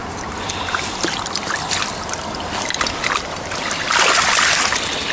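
Shallow river water running over stones, with small splashes and drips around a landing net held in the water, and a louder splash lasting about a second near the four-second mark.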